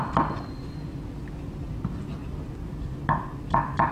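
Chef's knife slicing Korean pear on a wooden cutting board: two quick knife strikes on the board at the start, a pause of nearly three seconds, then two more strikes near the end.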